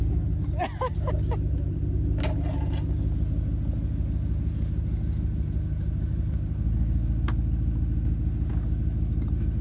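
A vehicle engine idling close by: a steady low rumble that grows a little louder about seven seconds in.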